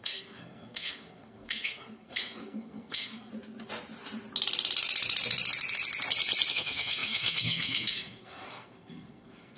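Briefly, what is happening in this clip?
Small caged parrots calling.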